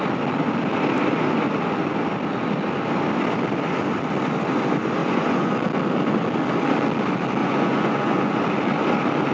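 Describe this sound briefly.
Yamaha MT-15's 155 cc single-cylinder engine running steadily at highway cruising speed, about 120 km/h, mixed with the rush of wind over the microphone: an even, unbroken drone.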